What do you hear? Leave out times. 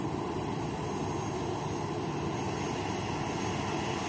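Boeing 737 airliner's twin jet engines running steadily at low taxi power as the aircraft turns on the runway: an even rushing hum with a whine in it, unchanging in loudness.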